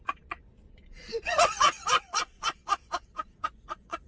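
A man laughing hard in a long run of quick, even 'ha' bursts, about five a second, with a louder, higher stretch of laughter about one and a half seconds in.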